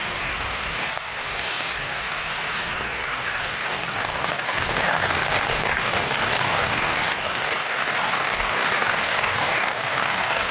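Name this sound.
rain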